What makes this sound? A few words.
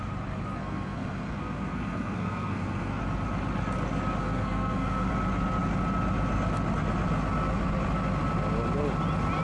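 tractor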